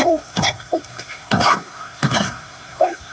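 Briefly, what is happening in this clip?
Metal ladle scraping and knocking around a metal kadai, about a dozen irregular strokes, as sliced onions are stirred in hot oil, with the oil sizzling underneath. The onions are frying toward golden brown.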